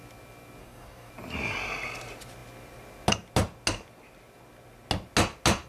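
Hammer tapping a nail used as a punch against a pin seized by corrosion: two sets of three sharp metallic taps about a second apart, after a short rustle of handling. The pin isn't budging.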